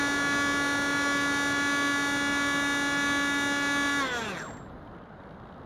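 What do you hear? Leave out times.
Electric motor and propeller of a Wing Wing Z-84 flying wing (an uprated FunFighter motor), heard from the onboard camera.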